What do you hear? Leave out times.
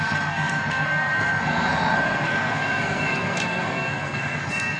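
Small diesel switcher locomotive running, its engine giving a steady low pulsing beat.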